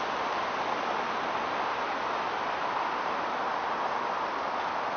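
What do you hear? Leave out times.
Steady wash of city road traffic noise, an even hiss with no single vehicle standing out.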